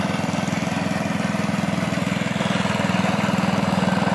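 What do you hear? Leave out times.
Husqvarna riding lawn mower's engine running steadily while the mower is driven across the grass, its note shifting slightly now and then.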